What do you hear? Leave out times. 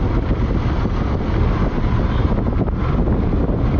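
Motorcycle running steadily along a road, its engine noise mixed with wind rushing over the microphone.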